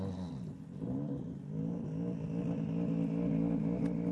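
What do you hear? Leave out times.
Ford Fiesta WRC rally car's 1.6-litre turbocharged four-cylinder engine at full throttle, revving up through the gears and falling away as it passes, in three stretches broken by two short silences.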